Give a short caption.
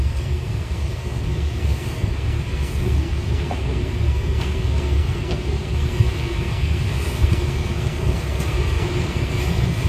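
Steady low rumble inside a Kawasaki R62 subway car rolling slowly into the station.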